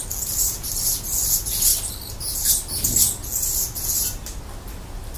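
Volcano hummingbird giving a rapid run of very high, thin, squeaky chips that stops about four and a half seconds in, over a steady low background rumble.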